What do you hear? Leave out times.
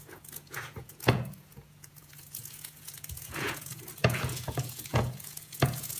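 Buns sizzling in a little oil on an electric griddle as they are flipped by hand and with a silicone spatula, with a few sharp knocks and scrapes as each is turned.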